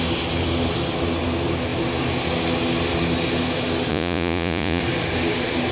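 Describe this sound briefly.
Aircraft engines droning steadily: a twin-engine turboprop airliner, an ATR 72 type, running with its propellers turning as it taxis, mixed with a jet airliner's engine noise on its takeoff run farther off.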